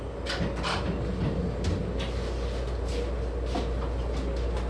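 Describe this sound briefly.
Taiwan Railways EMU800 electric multiple unit running, heard from inside the driver's cab: a steady rumble of wheels and motors with scattered clicks as the wheels cross rail joints and points.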